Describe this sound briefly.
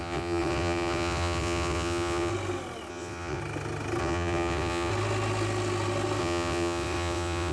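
JCB backhoe loader's diesel engine running as the machine drives and works its front loader, the engine note rising and falling with load.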